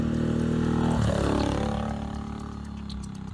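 A quad bike's engine running as the ATV drives past and away. It is loudest a second or two in, where its pitch drops as it goes by, then fades.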